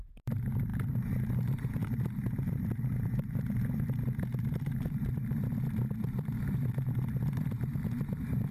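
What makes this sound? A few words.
engine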